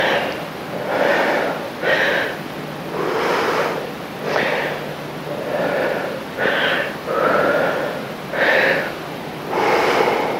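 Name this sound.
breathing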